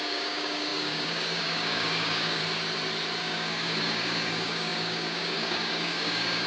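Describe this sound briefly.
Shark NV801UKT Duo Clean lift-away upright vacuum running steadily as it is pushed over carpet: motor whine and rushing air with the floor-head brushroll turning.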